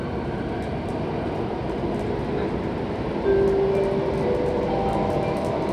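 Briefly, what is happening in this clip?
Door-closing warning beeps on an Alstom Metropolis C751C metro train.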